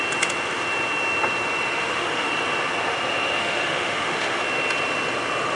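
Twin Pratt & Whitney J52 turbojets of an EA-6B Prowler idling on the ground: a steady rushing noise with a high, steady whine over it.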